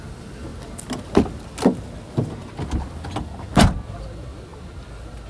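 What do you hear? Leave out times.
Car door of a 1995 Opel being opened: a sharp latch click.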